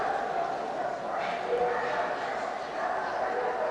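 Indoor show-hall crowd murmur, with a dog barking.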